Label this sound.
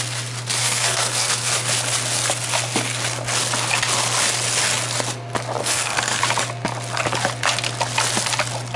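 plastic bag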